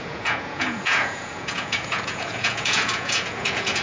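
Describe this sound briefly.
Ratchet spanner clicking as a screw is tightened to fix a plastic slide to a metal platform frame.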